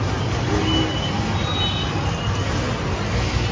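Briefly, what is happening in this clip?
Steady low rumble of road traffic, with a few faint short high-pitched tones like distant horns.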